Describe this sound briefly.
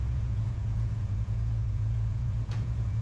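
1969 Chevelle's ZZ3 small-block V8 cranked over and started.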